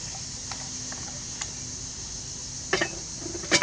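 A few sharp clinks and knocks of cooking utensils and lids against cast-iron Dutch ovens, the loudest pair near the end, over a steady high-pitched hiss.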